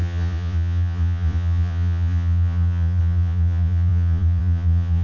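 Holden VT SS Commodore's freshly rebuilt LS1 5.7-litre V8 running at a steady idle, heard toward the rear of the car.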